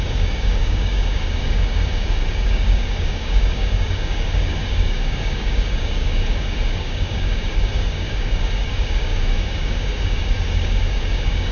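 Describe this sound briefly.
Steady flight-deck noise of an Airbus A320 on final approach: an even rush of air with a deep, fluttering low rumble and faint steady higher tones, unchanging throughout.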